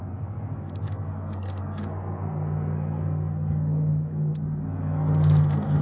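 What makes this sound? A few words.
vehicle engine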